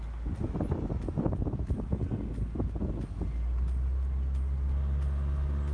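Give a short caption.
Car cabin noise on the move.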